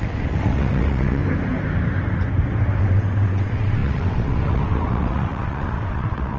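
Steady city road-traffic noise, a continuous rumble and hiss of passing cars, swelling a little as traffic goes by.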